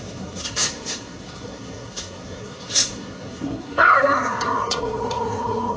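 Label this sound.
cat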